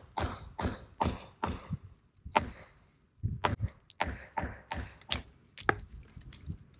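Hammer tapping a flagstone again and again along a scored line to split off a corner, about two to three sharp taps a second with a short metallic ring after some of them. There are two brief pauses, and the taps thin out to faint ticks near the end.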